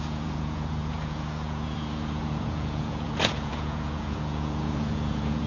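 A steady engine hum, an idling motor with an even low drone, and one sharp click a little past halfway through.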